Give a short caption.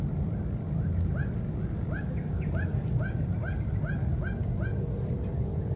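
Outdoor ambience: a steady low rumble.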